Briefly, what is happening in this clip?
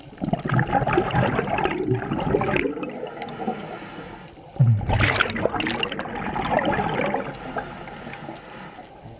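Scuba regulator breathing recorded underwater.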